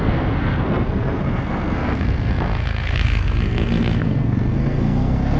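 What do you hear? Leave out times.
CFMOTO CFORCE 625 ATV's single-cylinder four-stroke engine running under way at speed, with wind rushing over the microphone.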